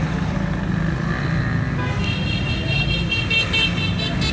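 Steady low rumble, with a high, rapidly pulsing horn-like tone coming in about one and a half seconds in and lasting a couple of seconds.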